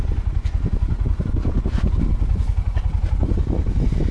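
Arctic Cat Prowler 700 HDX side-by-side under way, its single-cylinder engine running with a steady low rumble.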